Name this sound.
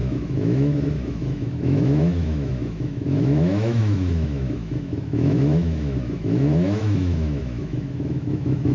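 motorcycle engine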